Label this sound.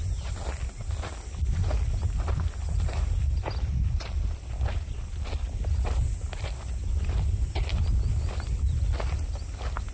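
footsteps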